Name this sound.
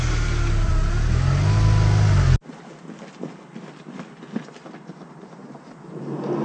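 car engine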